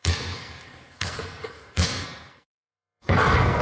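A basketball bouncing three times, the bounces coming slightly closer together, each ringing out with a roomy echo. A sudden loud wash of noise begins near the end.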